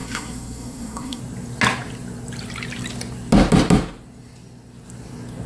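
Caustic soda bath fizzing and dripping as it strips anodizing from aluminium parts, with scattered small clicks. A sharp knock about one and a half seconds in and three quick, louder knocks near the middle.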